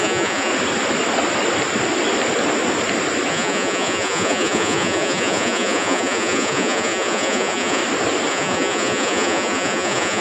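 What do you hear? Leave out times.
Steady rush of flowing stream water.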